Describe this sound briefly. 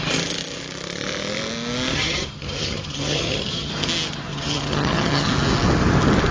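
Small dirt bike engines running and revving as the bikes ride around, pitch rising and falling with each acceleration.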